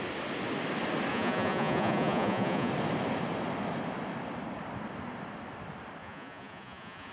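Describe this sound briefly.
Sea waves breaking on a shingle beach.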